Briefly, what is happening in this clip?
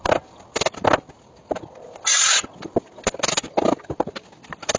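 Carpentry work on timber rafters: an irregular run of sharp knocks and clatter.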